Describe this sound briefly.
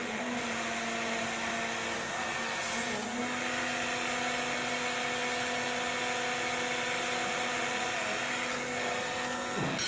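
Electric hydraulic pump unit of a hydraulic torque wrench running steadily with an even motor hum, driving the wrench as it tightens flange bolts.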